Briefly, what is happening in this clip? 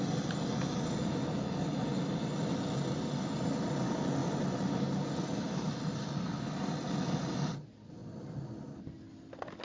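Handheld canister gas torch burning with a steady hissing flame while brazing a refrigerant charging valve onto a refrigerator compressor's tube.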